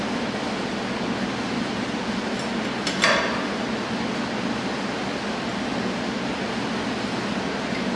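Steady workshop background noise, with one sharp knock about three seconds in from hand work on the car's front suspension underneath.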